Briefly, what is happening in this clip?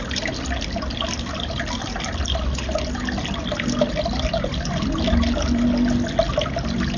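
Aquarium water trickling and bubbling steadily, as circulating tank water does, with many fine ticks and a steady hum underneath.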